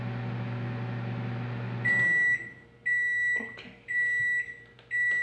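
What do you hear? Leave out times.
Microwave oven running with a low steady hum.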